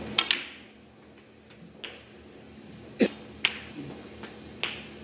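Snooker balls clicking during a break: sharp clicks of the cue tip on the cue ball and of ball striking ball. There is a pair of clicks about half a second in and a louder one a little past halfway, followed by a few lighter clicks, over a faint steady hum.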